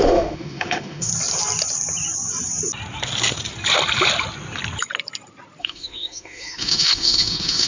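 Water splashing and trickling as hands work in shallow water, with a metal chain rattling near the end.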